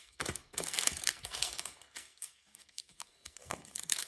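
Foil wrapper of a Topps Chrome baseball card pack crinkling and tearing as it is opened by hand: scattered crackles, a short lull, then denser crinkling near the end.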